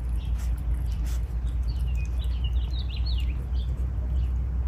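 Small birds chirping, a quick run of short high chirps about two to three and a half seconds in, over a low steady outdoor rumble.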